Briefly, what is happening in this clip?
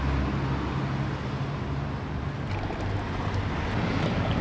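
Steady roadside traffic noise.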